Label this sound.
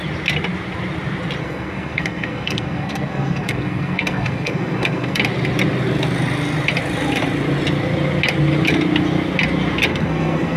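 wrench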